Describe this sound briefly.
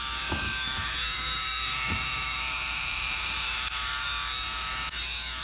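Electric hair clippers running with a steady buzz while cutting short hair up the back of a child's head.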